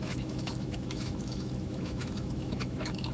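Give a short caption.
A man chewing a mouthful of a soft four-patty cheeseburger.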